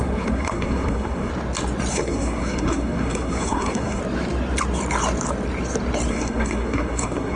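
Shaved ice being bitten and chewed: a scattered run of sharp crunches, the sharpest about a half and one and a half seconds in.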